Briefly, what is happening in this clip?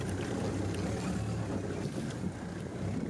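Military jeep's engine running steadily as it drives along a rough woodland track, heard from on board the open vehicle; the engine note shifts a few times as the driver changes speed.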